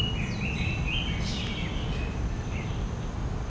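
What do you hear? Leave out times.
Outdoor ambience: birds chirping and calling in frequent short bursts over a steady low rumble, with a faint thin high tone held throughout.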